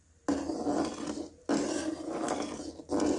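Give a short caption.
A metal spoon scraping and knocking in a kadhai as jaggery water and oil are stirred while being warmed.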